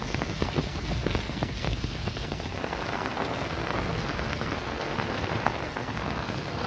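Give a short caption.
Steady rain falling on a paved lane, spattering on wet concrete and walls, with a low rumble under it for much of the time.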